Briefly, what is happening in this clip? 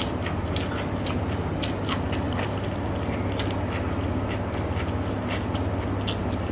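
Close-miked chewing and biting of egg biryani and chicken eaten by hand: steady wet mouth clicks and smacks.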